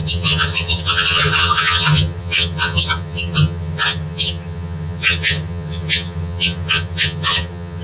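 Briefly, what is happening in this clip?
Typing on a computer keyboard: quick runs of key clicks broken by short pauses.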